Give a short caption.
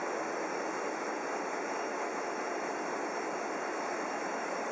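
Large ship's diesel engines running in the engine room: a loud, steady mechanical noise with no pauses or changes.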